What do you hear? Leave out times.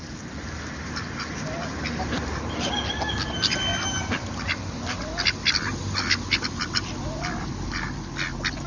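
A mixed flock of ducks and chickens feeding on scattered grain: many quick clicks and pecks of bills and beaks picking at the grain.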